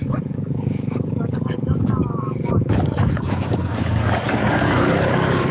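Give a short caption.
Wind rumbling on the microphone of a camera carried by a runner on a sandy dirt track, with irregular footfalls and movement noise.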